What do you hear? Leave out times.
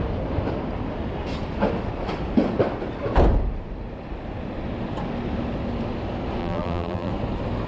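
Steady low rumble of city street noise.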